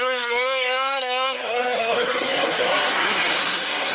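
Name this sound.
snowmobile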